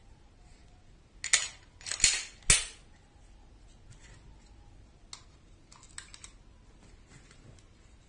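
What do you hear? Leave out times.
Glock 19 Gen5 9×19 pistol being handled.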